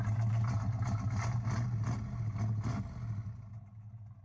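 1988 Chevrolet Caprice Brougham's exhaust running at the tailpipe, a steady low rumble broken by uneven sharp crackles. The pipes have just been hooked up to the headers, which had been open. The sound drops in level about three and a half seconds in.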